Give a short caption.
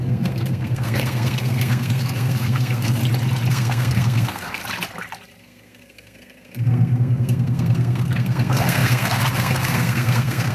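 American Home washing machine in its wash cycle.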